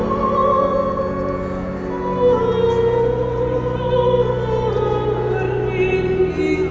Duomo di Catania, Piazza Duomo, 95121 Catania CT, Italia (latitude: 37.50238 longitude: 15.08786)
si canta per lottava di S. Agata
Italia, European Union